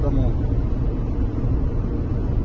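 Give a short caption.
Steady low rumble of tyre and engine noise inside a car cruising at highway speed.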